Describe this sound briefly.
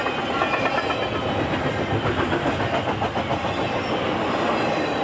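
A train's cars rolling steadily past, with high wheel squeals that slide up and down in pitch over the rumble of the wheels on the rails.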